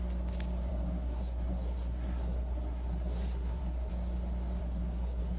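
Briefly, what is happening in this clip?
A steady low hum with a constant band of room noise, and faint short scratches of a dry-erase marker writing on a whiteboard.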